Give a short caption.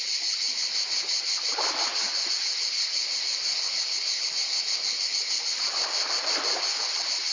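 Cicadas buzzing steadily in a high, pulsing drone.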